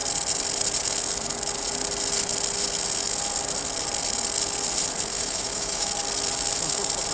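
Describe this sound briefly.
Welding arc crackling and hissing without a break as a seam is run around a steel pipe turning on a roller welding rotator.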